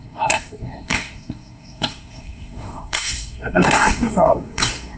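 Heavy butcher's cleaver chopping beef on a wooden log chopping block: about six sharp chops, roughly one a second.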